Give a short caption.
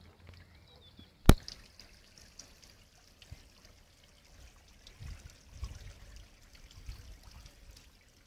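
Water trickling in a garden pond, a faint, even splashing with many small drips.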